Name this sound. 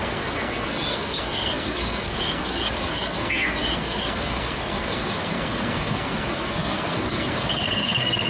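waterfall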